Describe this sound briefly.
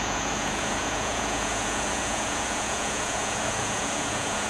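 Steady, even rushing hiss at a constant level.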